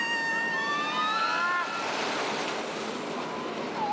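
A steel roller coaster train passing overhead. For about two seconds several riders scream together, then the rushing noise of the train running along the track takes over.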